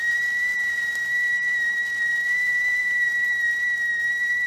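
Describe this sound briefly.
Whistling teapot on the boil: one steady high whistle over a hiss of steam, its pitch wavering slightly and stepping a little up or down now and then.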